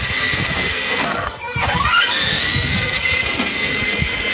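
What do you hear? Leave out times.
Electric drive motor and gearbox of a child's battery-powered ride-on toy motorcycle whining steadily as it drives along.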